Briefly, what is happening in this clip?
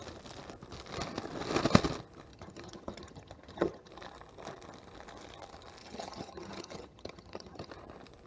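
Thin plastic zip-top sandwich bags crinkling and rustling as hands pack cooked spaghetti squash into them. The rustles come off and on.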